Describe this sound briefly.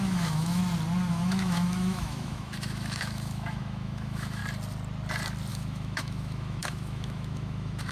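An engine runs steadily, its pitch wavering up and down.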